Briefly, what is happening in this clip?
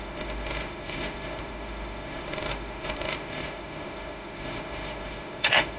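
Kitchen knife paring the rind off a Korean melon held in the hand: faint, irregular slicing and scraping strokes, broken by a few sharp knocks.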